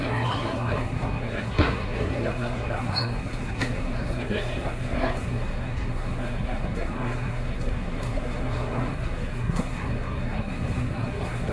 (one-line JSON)
{"title": "中正區東門里, Taipei City - soundwalk", "date": "2014-03-21 20:07:00", "description": "Starting from convenience store, Out of the shop walked across\nBinaural recordings", "latitude": "25.04", "longitude": "121.52", "altitude": "12", "timezone": "Asia/Taipei"}